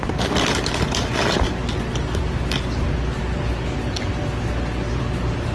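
Plastic marker pens clattering against each other as a hand stirs them in a bin, for about two seconds, then a few faint clicks.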